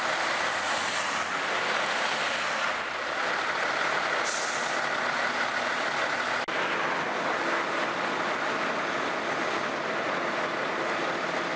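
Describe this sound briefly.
Heavy diesel trucks running, with a few short air-brake hisses over the engine noise.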